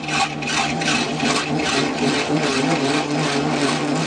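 Metal lathe running steadily at about 220 rpm with a constant gear hum, while a cut-knurling tool's wheel cuts into a 25 mm brass bar with a busy, irregular scratchy ticking.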